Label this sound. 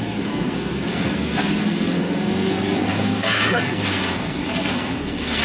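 traffic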